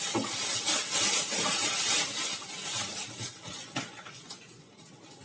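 Spoon stirring corn sticks in a bowl: a crisp, crackly rustling that dies away about four seconds in, with a light click as it stops.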